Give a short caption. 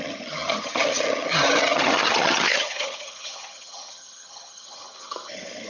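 Mountain bikes rolling past one after another on dirt singletrack. Each pass is a rush of tyre noise that swells as the bike nears, several cut off suddenly.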